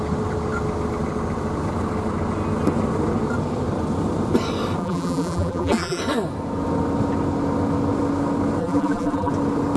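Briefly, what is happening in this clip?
Tractor engine running at low speed, heard from inside the cab as it moves off, its pitch stepping up and down a few times.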